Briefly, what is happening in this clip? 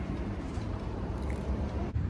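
Steady city street traffic noise.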